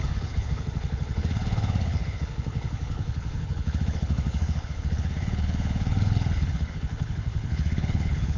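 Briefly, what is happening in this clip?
Motorcycle engine running slowly and growing louder as the bike is ridden across a wooden plank bridge towards the listener.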